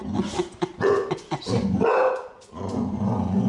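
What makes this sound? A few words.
dog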